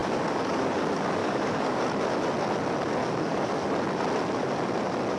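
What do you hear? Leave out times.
Steady rush of wind and road noise on board a Yamaha XT1200Z Super Ténéré motorcycle riding at speed.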